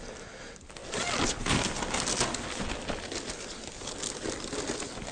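Rustling and crinkling as an insulated food-delivery bag is opened and paper takeaway bags are pulled out of it: a run of quick scratchy rustles starting about half a second in.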